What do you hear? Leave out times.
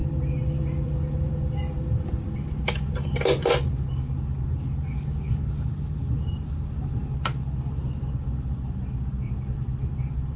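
Steady low hum of a small machine.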